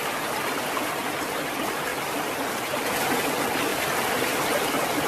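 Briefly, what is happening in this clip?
Water of a cascading mountain stream rushing over rocks.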